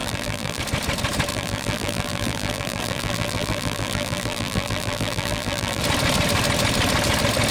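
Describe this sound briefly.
Yoshida Type C 2.5 hp single-cylinder, hopper-cooled agricultural oil engine from about 1937, running steadily with an even, rapid rhythm of exhaust beats and mechanical clatter.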